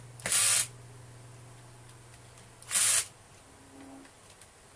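Cordless drill-driver tightening the screws on a sander's backing pad: a steady low motor hum for about the first three seconds, and three short harsh bursts about two and a half seconds apart as the screws are driven home.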